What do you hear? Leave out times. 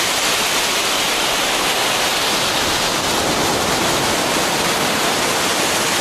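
Ocean surf.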